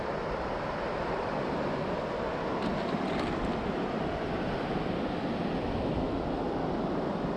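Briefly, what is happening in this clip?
Steady ocean surf washing on the beach, with wind buffeting the microphone.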